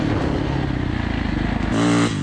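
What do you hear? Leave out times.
Motocross dirt bike engine revving hard and falling back again and again as it is ridden round a dirt track, loud and close for most of the time.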